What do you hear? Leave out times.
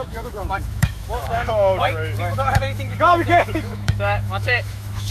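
Young men's voices talking and calling out during a pickup volleyball game on grass, with several sharp single smacks of hands hitting the volleyball.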